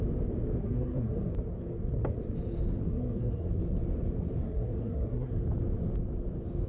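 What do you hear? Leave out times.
Steady wind buffeting the microphone over the rumble of a mountain bike rolling along at speed.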